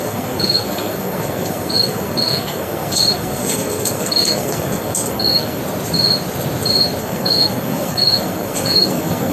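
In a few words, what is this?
cricket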